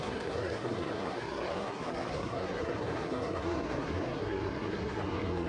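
A pack of dirt-track stock cars racing at full throttle. Several V8-style engines blend into one loud, steady drone whose pitch wavers slightly as the cars go through the turn.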